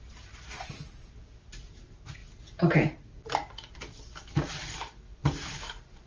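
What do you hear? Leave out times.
Hands handling and smoothing a polyester t-shirt and a flat piece of cardboard slid inside it: soft, irregular fabric rustles and paper-like scrapes.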